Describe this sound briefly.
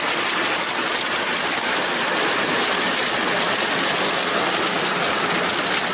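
Tractor towing a Marshall muck spreader with its rear beaters throwing out manure: a loud, steady hiss and patter of muck, with the tractor's engine faintly underneath.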